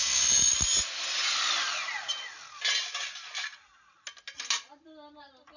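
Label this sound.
power saw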